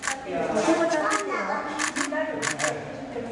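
Onlookers chattering, cut by about four sharp clicks, most of them in quick pairs, typical of camera shutters.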